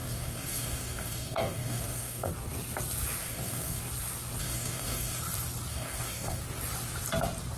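Butter-and-flour roux sizzling and bubbling in a pot while a wooden spoon stirs it, with a few sharp knocks, the loudest about one and a half seconds in.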